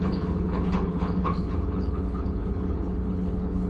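Diesel engine of a log loader running steadily, heard from inside its cab, while an empty log truck's trailer passes close by, its frame and bunks rattling and clanking during the first couple of seconds.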